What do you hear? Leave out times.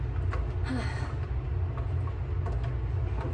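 Steady low rumble of room noise, likely the gym's ventilation.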